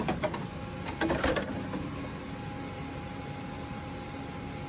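DMG Mori NLX2000SY CNC turning centre running with a steady mechanical hum. A cluster of sharp metallic knocks and clatter comes in the first second and a half, then a steady tone joins the hum.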